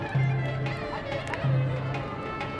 Köln, Deutschland - Straßenmusiker
Türkisch klingende Straßenmusiker. / Turkish sounding buskers.